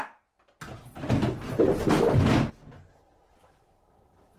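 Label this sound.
shouting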